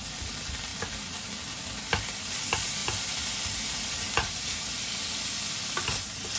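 Frozen pork slices sizzling in sesame oil in a nonstick frying pan while a wooden spatula stirs and breaks them apart, with irregular sharp taps of the spatula against the pan.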